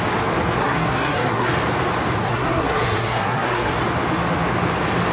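Steady background noise: an even hiss with a faint low hum, unchanging throughout, with no distinct knocks or clicks.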